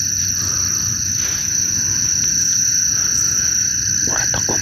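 Steady chorus of night insects, a continuous high trill that holds without a break, with a quick run of a few short clicks near the end.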